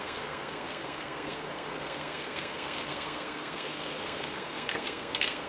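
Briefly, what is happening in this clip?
Steady hiss and hum of kitchen background.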